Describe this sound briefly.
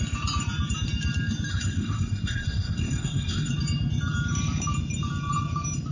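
Herd of goats grazing.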